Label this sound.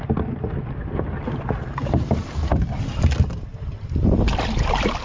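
water splashing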